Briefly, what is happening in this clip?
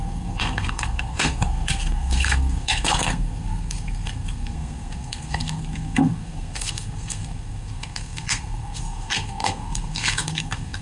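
Small plastic pots of modelling clay being squeezed and pressed out by hand onto slime: irregular sharp clicks and crackles of thin plastic, some much louder than others.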